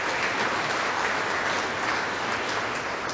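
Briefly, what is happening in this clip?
Audience applauding steadily as a graduate is presented.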